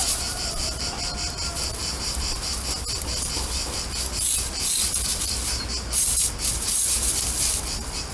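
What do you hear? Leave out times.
Steady high-pitched chirring of insects.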